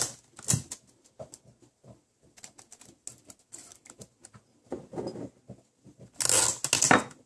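Sticky tape being handled and pressed onto the rim of a glass jar, in two short rasping bursts, with light clicks and taps of wooden cocktail sticks against the glass between them.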